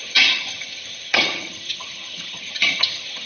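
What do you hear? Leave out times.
Aloo kachori deep-frying in hot oil in an aluminium kadhai, a steady sizzle.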